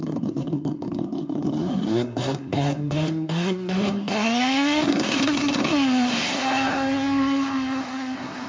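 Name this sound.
race car engine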